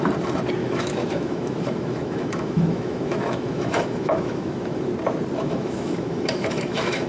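Scattered faint clicks and light metallic ticks as a small carburetor linkage spring is worked back onto its hook by hand, over a low steady room hum.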